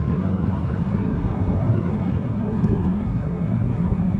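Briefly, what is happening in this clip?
BMW M3 E92's V8 engine at full-throttle acceleration, heard from inside the cabin.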